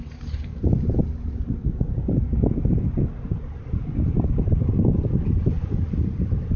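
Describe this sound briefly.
Wind buffeting the camera microphone: a low rumble that swells and fades in gusts.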